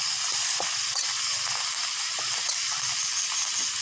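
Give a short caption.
Mushrooms and greens sizzling in a wok over a wood fire.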